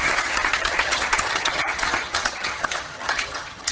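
Audience applauding in a large hall, the clapping thinning out and dying away over the last second or two.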